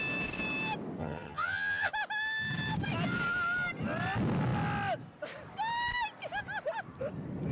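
Two riders screaming as a slingshot ride launches them upward: a series of long, high screams with short breaks, over the rush of wind on the microphone.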